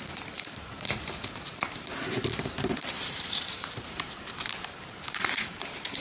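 Origami paper rustling and crinkling as it is folded and creased by hand, in a run of short crackles with a louder burst about five seconds in.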